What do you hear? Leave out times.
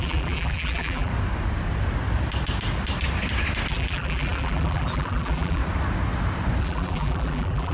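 Japanese pygmy woodpecker pecking at a branch.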